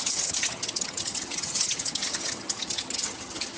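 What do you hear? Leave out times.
A disposable plastic dropper being unwrapped from its packet by hand: a dense, irregular run of crinkling and crackling from the wrapper.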